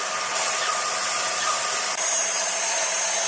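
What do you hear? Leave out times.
Bandsaw running, its blade cutting through a glued-up panel of end-grain wood blocks with a steady hiss and hum.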